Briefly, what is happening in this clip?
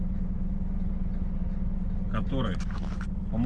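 Scania S500 truck's diesel engine running steadily at low revs, heard from inside the cab.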